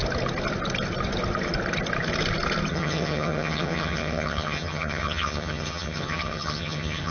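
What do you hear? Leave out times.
Small stream of water trickling over rocks into a stone bird bath pool, with steady fine dripping and tiny splashes.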